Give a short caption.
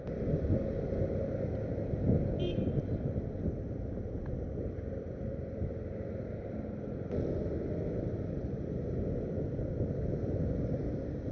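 Motorcycle riding along a city street: its engine running steadily under road and wind rumble on the microphone.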